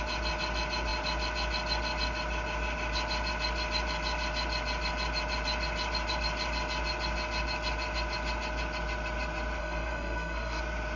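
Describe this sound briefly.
Vertical milling machine's end mill cutting a Mold-Star 90 offset valve seat on a rotary table: a steady whine with a fast, even rattle through it. The rattle is the interrupted cut, the cutter's teeth striking the seat because it is thicker on one side than the other.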